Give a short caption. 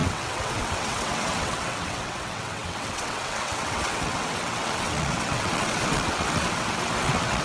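Heavy rain falling steadily on pavement and the roof overhang.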